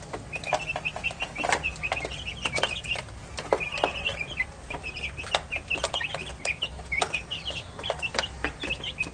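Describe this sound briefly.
A flock of young chicks peeping continuously in short high chirps while they eat, with many sharp taps of beaks pecking feed from the tray.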